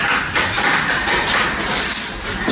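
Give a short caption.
Water hissing out under pressure from the drain valve of a central-heating dirt separator into a glass jar, flushing out the sludge the separator has caught.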